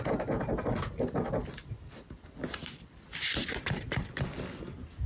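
A coin scratching the latex coating off a paper Banco scratch card: a quick run of rapid scraping strokes, then slower, scattered scrapes and taps. A dull thump near the end.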